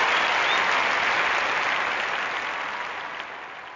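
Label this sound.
applause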